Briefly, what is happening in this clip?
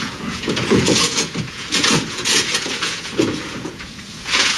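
Irregular scraping and rubbing strokes with a few knocks: sticky shoe soles being scraped clean by hand.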